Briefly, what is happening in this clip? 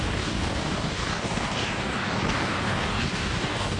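Two-stroke snowmobile engine of an Avid MKIV homebuilt plane running hard on the takeoff run, heard from a tail-mounted action camera as a steady, rough roar with propwash and wind buffeting the microphone.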